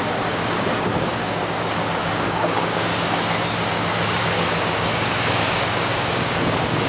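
Steady rush of wind and the boat's wake, with the low, even drone of the boat's engine underneath. A few faint gull cries come through, one about two and a half seconds in.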